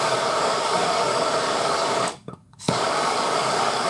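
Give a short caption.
Bernzomatic TS4000 hand torch burning with a steady hiss as it heats work-hardened body steel that is under pull.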